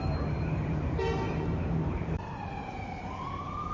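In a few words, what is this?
siren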